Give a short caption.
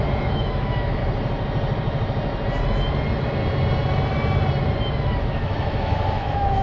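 MAN NG313 bus under way, heard inside the passenger cabin: the MAN D2866 LUH24 diesel drones steadily while a driveline whine from the Voith D864.3E automatic gearbox rises and falls in pitch with road speed.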